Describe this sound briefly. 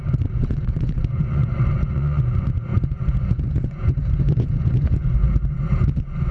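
Wind rushing over a handlebar-mounted camera's microphone, with road rumble from a road bike riding at speed: a loud, steady, deep rumble throughout.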